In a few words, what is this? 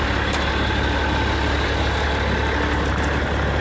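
diesel engine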